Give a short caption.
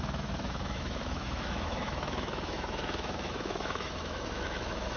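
Helicopter running steadily, its rotor giving a dense low chop under a constant engine noise.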